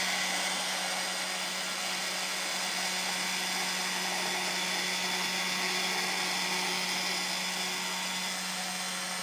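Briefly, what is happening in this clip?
Vacuum cleaner motor running steadily at full speed with a high whirring hiss over a low hum.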